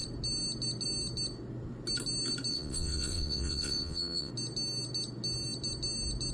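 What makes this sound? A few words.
Morse keyer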